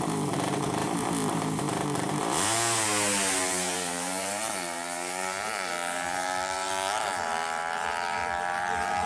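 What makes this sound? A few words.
motorcycle engine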